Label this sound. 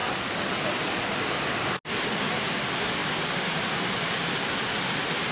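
river water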